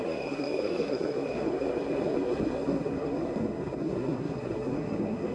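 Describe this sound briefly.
Stadler FLIRT electric multiple unit passing over a level crossing.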